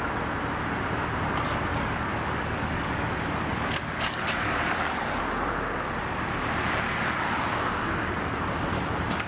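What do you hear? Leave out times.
Hyundai tracked excavator's diesel engine running steadily under load as its demolition grab pulls at the brickwork, with a few scattered knocks and clatters of falling rubble.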